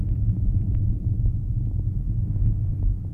Stalos, Crete, in a concrete tube - hydrophone in a sand
hydrophone buried in the sand at the concrete tube